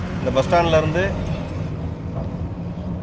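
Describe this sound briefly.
Steady low hum of a car's engine and road noise heard inside the cabin of a moving car.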